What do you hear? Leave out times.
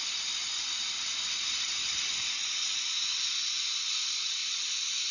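Loud steady hiss of steam blowing out from low beneath CNJ 113, a 1923 ALCO 0-6-0 steam locomotive standing under steam.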